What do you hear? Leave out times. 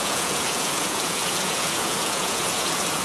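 Steady recorded rain, an even hiss of many fine drops that never changes. It is the masking bed of a subliminal track, with layered affirmations hidden under it.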